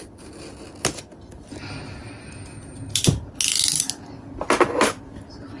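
Snap-off utility knife's blade slider ratcheting as the blade is run back into the handle: a quick string of rapid clicks about three and a half seconds in. Around it are single clicks and knocks and some faint scraping from the knife and the cardboard carton being cut and handled.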